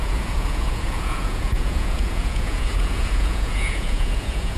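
Low steady rumble of wind on the microphone of a kayak-mounted camera, with one dull knock about one and a half seconds in.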